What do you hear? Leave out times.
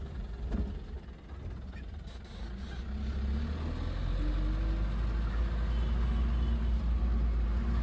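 Engine and road rumble of a moving vehicle on a highway, loud and low throughout.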